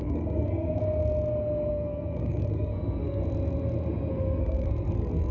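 Tram car running, heard from inside: a steady low rumble of wheels on rails with the electric drive's whine over it. The whine rises slightly, then drops in pitch near the end as the tram slows.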